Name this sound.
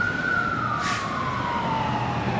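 siren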